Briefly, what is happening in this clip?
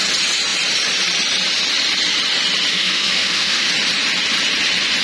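Several battery-powered plastic toy trains running on plastic track: a steady whirring and rattling of small motors and wheels that holds without pause.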